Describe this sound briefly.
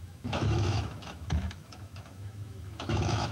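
Two-stroke scooter being kick-started repeatedly.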